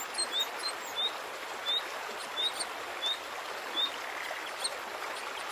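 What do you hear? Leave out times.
Small songbird calling over a steady rushing hiss.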